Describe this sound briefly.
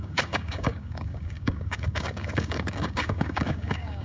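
Basketball dribbled on an outdoor asphalt court.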